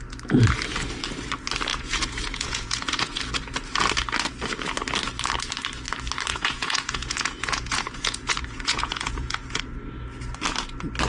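Thin clear plastic parts bag crinkling as it is handled and worked open to get a small pinion gear out. The crackling is dense and irregular for most of the time, then thins out near the end with a couple of sharper clicks.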